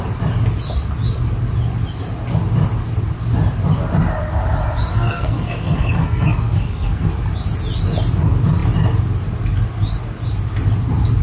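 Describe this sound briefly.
Small birds chirping faintly.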